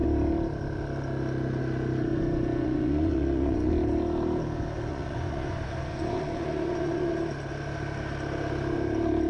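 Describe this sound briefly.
2003 Yamaha XT225's air-cooled single-cylinder four-stroke engine running under way, its pitch climbing as it revs and dropping back sharply several times.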